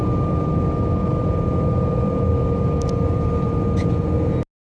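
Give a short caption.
SRT (KTX-Sancheon type) high-speed train running at speed through a tunnel, heard from inside the driver's cab: a loud, steady rumble.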